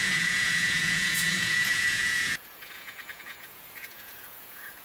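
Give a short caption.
A steady high-pitched whine over a hiss, typical of the small electric motor and gearbox of a battery-powered toy train running along wooden track.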